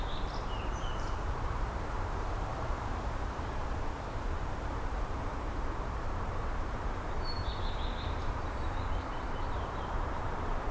Soundscapes > Nature
AMBForst Birds and distant highway sounds from a field at the Ekebacken nature reserve, Lyckeby, Sweden
Recorded 14:27 02/06/25 Afternoon in this leafy nature reserve with a light breeze. It’s in between urban areas so there’s a constant sound from traffic far away. However in the field there’s trees rustling, and birds such as warblers, redstarts, jackdaws, blue tits and at the end a blackbird. Zoom H5 recorder, track length cut otherwise unedited.
Forest, Birds, Field, Blue, Wind, Redstart, Karlskrona, Sweden, Blackbird, Jackdaw, Traffic, Crow, Highway, Reserve, Afternoon, Distant, Field-Recording, Warbler, Lyckeby, Tit, Light